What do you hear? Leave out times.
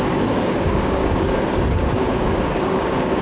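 Steady low rumbling background noise, even throughout, with no distinct events.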